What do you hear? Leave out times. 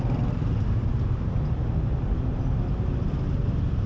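Dense city traffic heard from a motor scooter: a steady low rumble of motorcycle and car engines.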